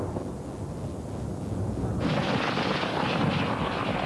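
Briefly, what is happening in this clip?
Gunfire and shell blasts from an artillery bombardment over a constant low rumble.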